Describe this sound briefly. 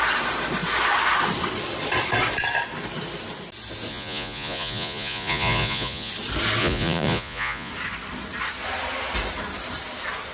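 Kitchen tap running into a stainless steel sink while stainless pots are rinsed, with scattered clanks and knocks of metal on metal.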